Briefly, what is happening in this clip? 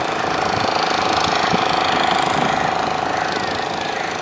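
Steady hum of a distant engine over outdoor background noise.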